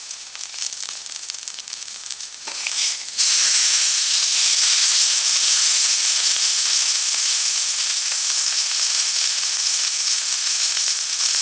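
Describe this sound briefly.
Ribeye steak frying in a hot pan: a steady sizzle with dense crackling of spitting fat.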